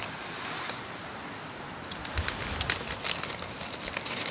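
Puffer jacket's nylon shell rustling and crinkling as it is put on, with a run of sharp crackles about two seconds in, over a steady background hiss.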